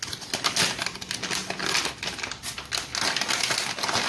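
Plastic bag of potato starch crinkling and rustling in irregular bursts as it is handled and opened.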